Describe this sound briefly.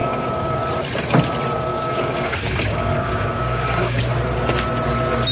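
Electrolux LAI17 top-load washing machine agitating a heavy load in water with its turbo setting off.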